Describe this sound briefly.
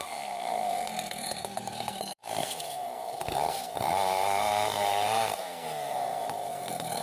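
Two-stroke chainsaw cutting through a coconut palm trunk.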